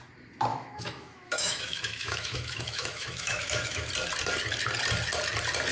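A wire whisk beating runny cake batter in an enamel pot: fast, steady swishing with the wires ticking against the pot's sides, starting about one and a half seconds in after a few separate knocks.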